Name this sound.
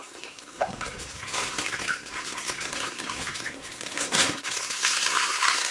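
cleaver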